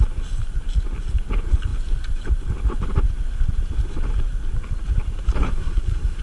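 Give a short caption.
Mountain bike rolling over a rough, rocky ledge trail: a steady low rumble of tyres on stones and loose gravel, with frequent knocks and rattles from the bike over the bumps.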